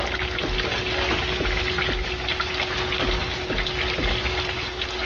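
Sticky honey and sweet chilli glaze bubbling in a saucepan around chicken wings, with many small irregular crackles and pops as a plastic spoon stirs the wings and lifts one out. A faint steady hum runs underneath.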